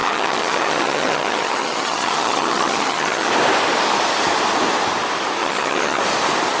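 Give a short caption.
Small Gulf of Mexico waves breaking and washing up on a sandy beach.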